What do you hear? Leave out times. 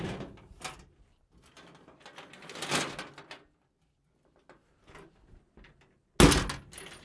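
Bolt cutters cutting steel chain: a few sharp snaps as links are cut.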